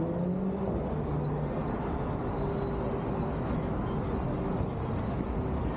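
Steady low rumble of road traffic, with cars running by.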